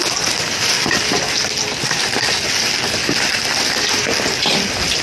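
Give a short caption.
Black bubble-wrap packaging crinkling and crackling as it is cut and pulled open.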